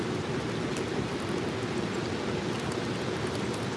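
Sanma (Pacific saury) sizzling on a wire grill net: a steady hiss with scattered small crackles and pops.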